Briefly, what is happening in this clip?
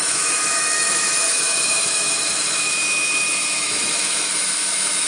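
Altendorf F-90 sliding table panel saw running without a cut, a steady machine hum with several whining tones.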